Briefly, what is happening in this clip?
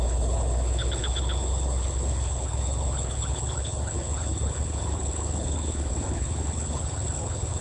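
Rural outdoor ambience.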